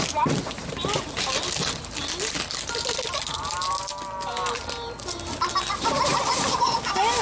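Rattling and rustling of a baby stroller's fabric and its hanging plastic toys as small monkeys clamber in it, with short knocks throughout. Chickens cluck in the background, with a longer arching call about halfway through.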